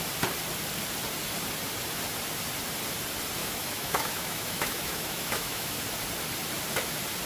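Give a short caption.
Steady rushing of a waterfall, with about a dozen short sharp clicks and knocks scattered through it.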